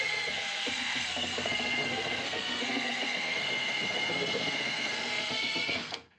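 Milwaukee cordless drill driving a mortar mixing paddle through a tub of sugar and warm water, a steady motor whine that sags briefly in pitch under load a little under one and a half seconds in, then stops about five and a half seconds in. It is dissolving sugar into bee winter feed syrup. A few knocks follow after the drill stops.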